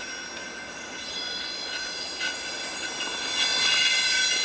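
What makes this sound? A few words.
train wheels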